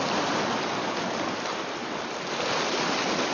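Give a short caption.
Sea waves breaking and washing over shoreline rocks.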